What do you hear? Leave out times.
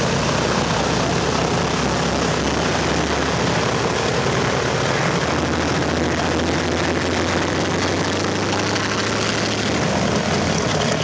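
Boeing B-29 Superfortress's four Wright R-3350 radial engines running at taxi power as the bomber rolls past, with propeller drone.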